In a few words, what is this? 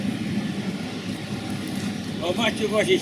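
background noise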